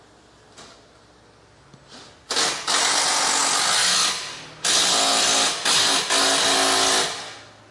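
A shop power tool runs loudly in two bursts of about two seconds each, the second broken by two short stops.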